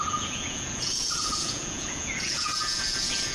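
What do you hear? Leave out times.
A steady high-pitched insect trill.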